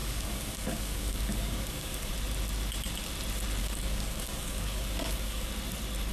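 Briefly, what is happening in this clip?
Shallow oil sizzling steadily in a frying pan around sticky-rice turon spring rolls as they finish frying and are lifted out with tongs. A few light clicks come from the tongs.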